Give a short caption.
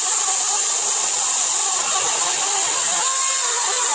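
LiTHELi 40V cordless electric chainsaw cutting through a log, running with a high whine.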